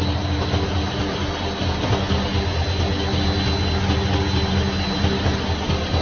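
Soap-making machinery running steadily: a loud low electric-motor hum from the laundry-soap line's roller mill and feed equipment, with a faint high whine over it.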